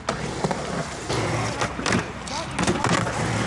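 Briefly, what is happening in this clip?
Skateboard wheels rolling on concrete, with several sharp clacks of the board hitting the ramp coping, ledge and ground as tricks are popped and landed.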